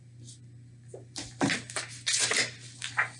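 Paper rustling in a run of short crackles starting about a second in: a picture book's page being handled and turned. A faint steady low hum runs underneath.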